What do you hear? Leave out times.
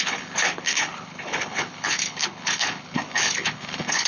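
Irregular metallic clicks, taps and scrapes of a hand tool and mounting clamp hardware against an aluminium solar panel frame and its rail as the panel is fitted and tightened down.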